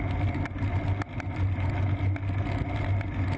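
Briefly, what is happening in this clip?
Steady low drone and rattle of a bicycle rolling over wet pavement, picked up as vibration through a seat-post-mounted GoPro Hero 2 camera, with a strong low hum that holds throughout.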